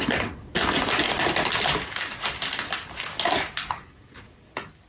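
Hands rummaging in a bag of Non Stop candy-coated chocolates: the bag crinkles and the hard-shelled pieces rattle in dense clicking for about three seconds, then stops, with one short click near the end.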